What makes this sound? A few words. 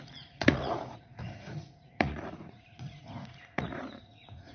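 spoon and pot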